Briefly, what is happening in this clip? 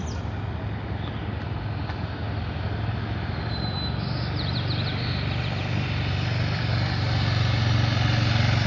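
A steady low engine drone that slowly grows louder, with small birds chirping in short bursts now and then.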